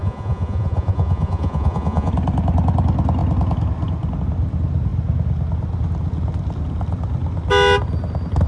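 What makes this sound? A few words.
ship engine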